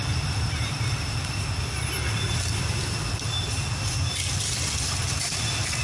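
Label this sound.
plastic bottle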